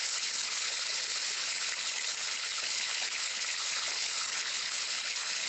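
Shrimp deep-frying in hot oil in a wok, a steady sizzling hiss.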